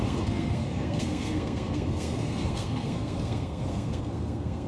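Inside a Scania GN16 articulated city bus on the move: steady engine and road noise, with a few short rattles from the cabin fittings.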